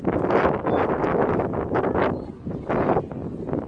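Wind buffeting the camera's microphone in uneven gusts, a loud rumbling noise that swells and eases several times.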